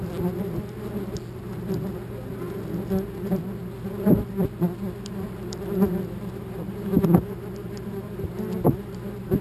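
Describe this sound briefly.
Wasps buzzing close around a GoPro camera in a steady drone.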